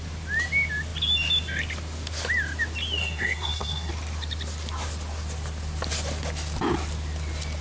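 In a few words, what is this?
bird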